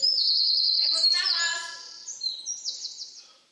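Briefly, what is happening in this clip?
Bird-like chirping and whistling.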